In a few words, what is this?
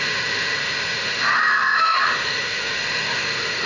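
video playback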